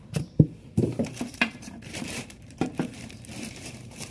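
Clear plastic zip bags of spare parts crinkling as they are handled, with several sharp clicks in the first three seconds.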